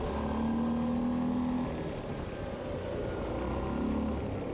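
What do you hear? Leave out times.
Linhai 500 Promax ATV's single-cylinder engine running under way. Its note holds steady under throttle, drops away several times as the throttle is eased off, and climbs back as it is opened again, over a rushing haze of wind and ride noise.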